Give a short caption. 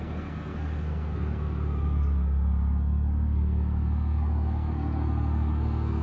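Turbocharged 5.9 L Cummins diesel in a 2005 Dodge Ram pickup, heard first running steadily under way.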